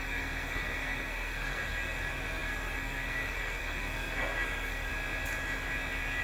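Steady low hum with a faint steady high tone over it: room tone.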